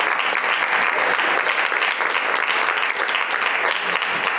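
An audience applauding steadily, many people clapping at once, at the close of a lecture.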